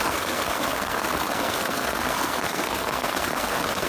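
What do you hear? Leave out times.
Steady heavy rain falling on tarps and forest foliage.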